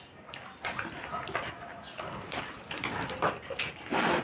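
Panipuri eating: crisp puri shells crunched and chewed, with wet mouth clicks and smacks. A loud breath breaks in about four seconds in.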